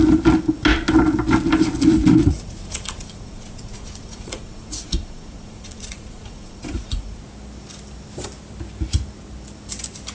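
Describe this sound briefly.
A deck of oracle cards being shuffled by hand: a long run of light, irregular card clicks.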